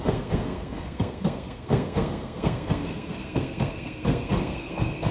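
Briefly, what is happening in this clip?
Odakyu 30000-series EXEα Romancecar electric train pulling out of the station.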